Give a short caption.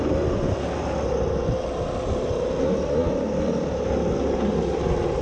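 Homemade radio-controlled go-kart's small engine running steadily as the kart drives along, its note holding near one pitch with slight rises and dips.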